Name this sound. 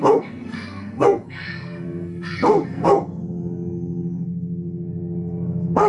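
dog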